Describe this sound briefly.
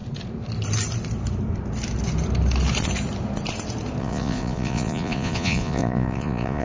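A bunch of keys on a ring jangling and clinking as it is handled, in short metallic jingles that come on and off.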